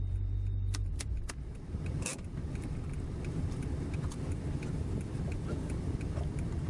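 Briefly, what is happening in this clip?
Toyota AE86's 5-valve 4A-G four-cylinder engine heard from inside the cabin, pulling while the car drives.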